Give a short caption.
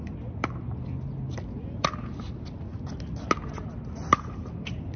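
Pickleball paddles striking a plastic pickleball.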